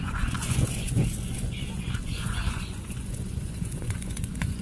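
Wood fire crackling faintly under fish grilling on a wire grid, with a few sharp pops.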